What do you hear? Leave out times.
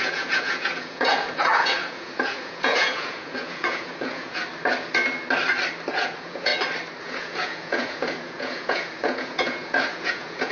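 A spoon stirring and scraping a sizzling onion-and-green-masala mix in a stainless steel pot, with frequent uneven metallic clinks and scrapes over the steady hiss of frying.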